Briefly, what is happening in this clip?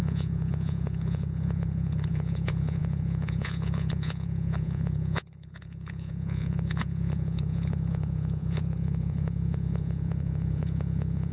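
Single-turbo BMW 335i straight-six through a VRSF exhaust, idling with a steady low drone.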